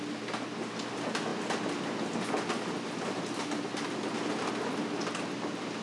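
Steady rain falling on a glass skylight and the surrounding roof, with many separate drops ticking sharply on the glass, over a low steady hum.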